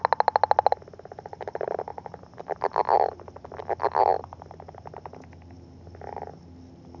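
Northern leopard frog calling in courtship: a loud, rapid snoring rattle that stops about half a second in, then a softer pulsed stretch and a few short grunting chuckles.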